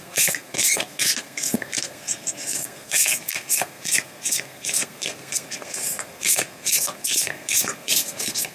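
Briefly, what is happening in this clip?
A deck of oracle cards being shuffled by hand, hand to hand.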